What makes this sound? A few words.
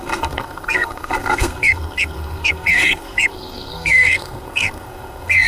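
bluebird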